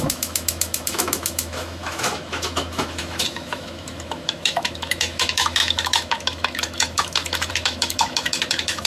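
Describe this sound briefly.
Chopsticks beating eggs in a bowl.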